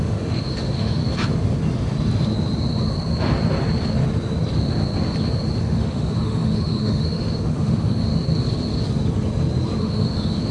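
An insect trilling on one high pitch in runs of about a second with short breaks, over a steady low background rumble.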